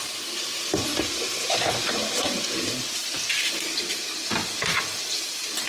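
Food sizzling in a pan on the stove, a steady hiss, with several sharp clicks and taps of kitchen items being handled scattered over it, the loudest near the end.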